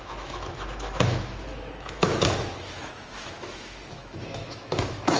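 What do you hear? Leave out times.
Cardboard carton being handled and slit open with a utility knife: four sharp thumps on the cardboard, with quieter scraping and rustling between them.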